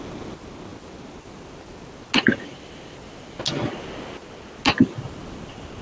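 Computer mouse button clicked three times, about a second and a quarter apart. Each sharp click is followed quickly by a softer second click.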